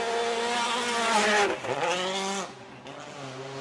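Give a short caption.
2011 World Rally Car 1.6-litre turbocharged four-cylinder engines at full throttle on a gravel stage, the pitch climbing and dropping with gear changes as the cars pass.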